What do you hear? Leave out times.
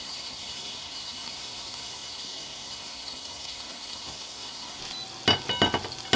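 Olive oil with minced garlic and dried chilli sizzling steadily in a nonstick frying pan.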